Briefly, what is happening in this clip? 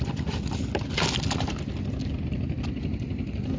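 Steady low rumble.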